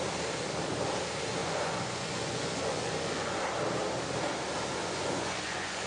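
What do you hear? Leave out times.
High-pressure washer spray blasting water against a combine harvester.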